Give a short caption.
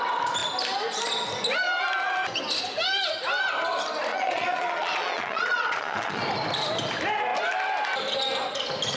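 Basketball game sound in a sports hall: the ball bouncing on the hard court floor, mixed with players' and spectators' voices calling out, all echoing in the large hall.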